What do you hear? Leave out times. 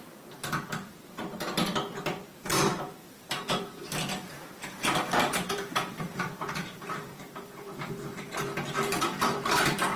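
Small clicks and taps of toilet seat hinge fittings being handled while a bidet attachment is fitted under the seat.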